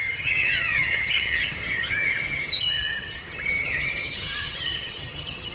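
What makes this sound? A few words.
birds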